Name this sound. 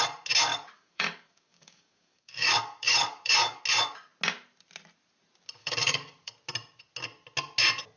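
file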